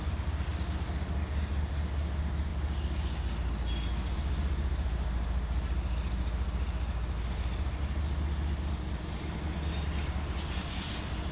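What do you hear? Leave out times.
BNSF diesel freight locomotives passing, their engines giving a steady low rumble.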